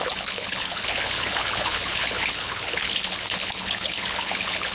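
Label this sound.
fountain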